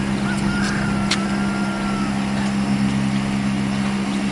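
A steady low machine hum at one unchanging pitch, with a thin whistle sliding slightly down about half a second in and fading after about two seconds.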